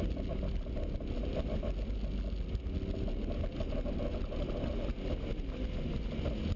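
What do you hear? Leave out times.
Engine of a BMW E36 3 Series driven hard through an autocross course, heard from inside the cabin.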